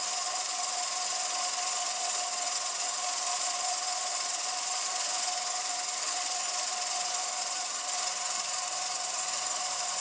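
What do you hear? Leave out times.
Home-movie film projector running.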